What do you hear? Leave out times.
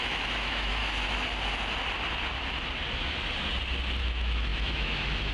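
Lorries and cars passing on a wet road: the low drone of heavy diesel engines under a steady hiss of tyres on the wet surface.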